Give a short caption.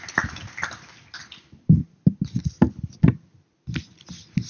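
Papers and plastic folders rustling and shuffling close to a lectern microphone.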